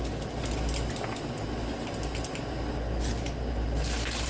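A lidded glass jar of herbs, honey and vinegar shaken by hand: liquid sloshing with a fast run of small clicks and knocks, and a short hiss near the end.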